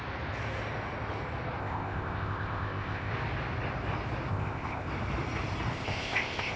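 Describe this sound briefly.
Freight train autorack cars rolling past: a steady rumble and clatter of steel wheels on rail.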